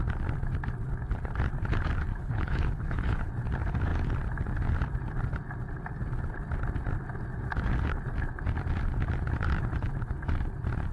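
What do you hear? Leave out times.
Wind and road rumble on a bicycle-mounted camera riding over wet pavement, played back at double speed.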